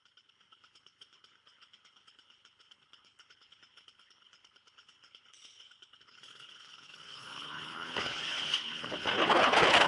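Paramotor trike engine idling with a fast, even pulsing, then throttled up from about six seconds in, its pitch rising into loud full-power running for take-off, with propeller blast rushing over the microphone near the end.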